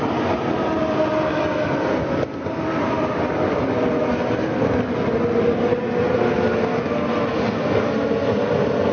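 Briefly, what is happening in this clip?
A pack of Legends race cars, powered by Yamaha four-cylinder motorcycle engines, running laps together: a dense, continuous engine drone with several overlapping engine notes rising and falling as the cars accelerate down the straights and lift for the turns.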